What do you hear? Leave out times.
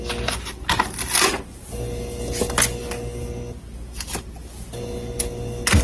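Paper and tape being peeled and crinkled off freshly heat-pressed sublimation socks.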